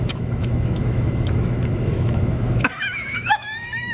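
A steady low background hum of restaurant room noise, which cuts off abruptly about three seconds in. It gives way to high-pitched, wavering laughter.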